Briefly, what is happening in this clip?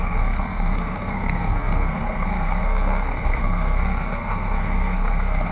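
Twin Yanmar BY 260 hp diesel engines of a Stirling 34 race boat running steadily under way, heard on board together with the rush of water and wake.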